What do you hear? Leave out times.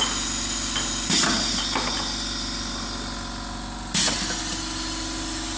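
Single-head pneumatic piston paste filling machine cycling.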